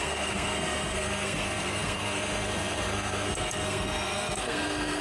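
SUNLU S8 3D printer running its fans while its motors carry the print head back to its home position during bed levelling: a steady whir with several steady tones. A few faint ticks come a little past halfway, and a new steady hum comes in near the end.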